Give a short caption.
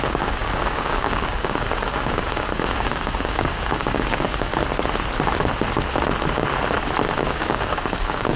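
Steady rain falling, with many separate drops striking close to the microphone.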